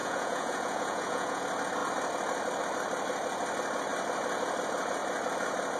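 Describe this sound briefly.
John Deere 4640's turbocharged six-cylinder diesel running just after start-up, first at raised revs.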